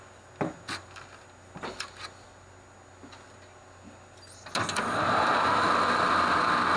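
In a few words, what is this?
liftgate motor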